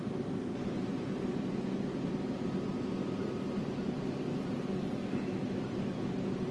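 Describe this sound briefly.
Interior drone of a 2009 Orion VII NG hybrid city bus, its drivetrain running steadily while the bus stands.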